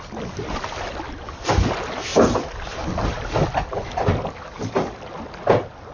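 Handling noise from a person clambering onto a wooden staircase: irregular knocks, footsteps and rustling of a cotton duvet cover, with one louder knock about two seconds in.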